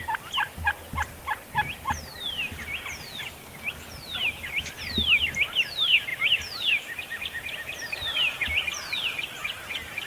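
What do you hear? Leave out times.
Wild turkeys gobbling and calling: several rapid, rattling runs of notes and stretches of quick falling notes, repeated over and over.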